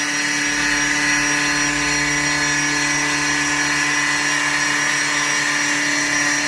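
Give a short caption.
Haas VF-2B CNC vertical machining center milling a round aluminium part with an end mill: a steady spindle hum with several held tones under a hiss of cutting.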